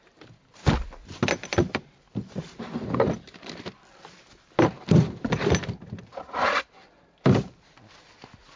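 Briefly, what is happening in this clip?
Gear being handled on a pickup's flatbed: a plastic hard case lifted and set down.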